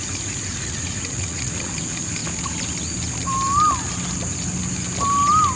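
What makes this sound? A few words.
bird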